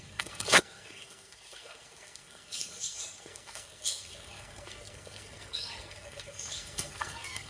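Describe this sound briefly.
Bird park ambience: scattered chirps and squawks from several birds over a steady low hum.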